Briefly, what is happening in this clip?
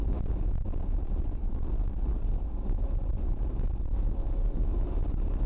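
Osaka New Tram 100A-series rubber-tyred people mover running along its concrete guideway, heard from inside the front of the car beside the cab: a loud, steady low rumble of tyres and drive, distorted by clipping, much like a vehicle on an ordinary road.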